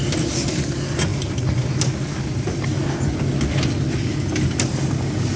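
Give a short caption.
Steady low mechanical hum of a modified window-washer lift descending on its cable, with scattered light clicks and knocks from the metal basket.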